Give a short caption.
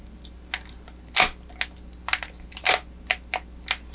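Foil Pokémon booster pack wrapper crinkling in short, scattered crackles as fingers pick at it, struggling to tear it open.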